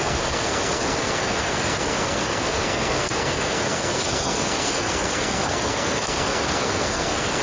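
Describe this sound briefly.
Steady rushing hiss of water pouring over a low dam, even and unbroken.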